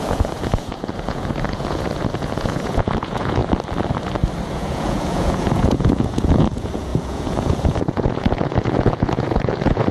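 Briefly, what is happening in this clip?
Waterfall pouring down close by, its spray hitting the microphone directly with a dense crackling patter.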